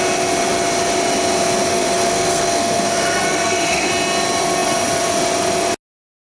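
Maka PE70 CNC router's machinery running: a steady whirring hiss with a constant hum, which cuts off suddenly about six seconds in.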